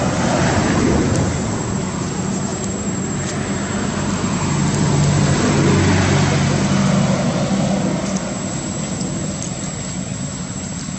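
Motor traffic: a vehicle's engine hum swells and fades as it passes, loudest about five and a half seconds in, over steady road noise, with a thin high whine above it.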